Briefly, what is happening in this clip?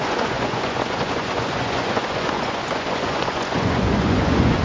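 Steady rain falling.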